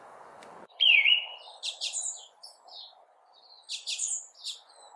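Small songbirds calling: a swooping whistle about a second in, then several quick runs of high chirps and tweets.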